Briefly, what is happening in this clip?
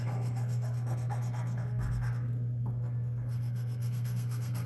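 Pencil scratching back and forth on smooth drawing paper as it shades, over a steady low hum.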